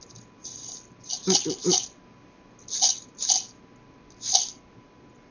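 Metal paper clips and binder clips rattling and clinking against each other inside a small cylindrical organizer cup as it is handled, in about five short bursts.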